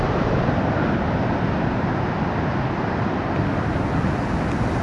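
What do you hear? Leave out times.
Wind rumbling on the microphone over the wash of surf, steady throughout.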